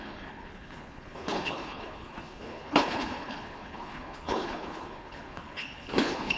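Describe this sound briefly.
Tennis ball being struck by rackets and bouncing on an indoor hard court during a rally.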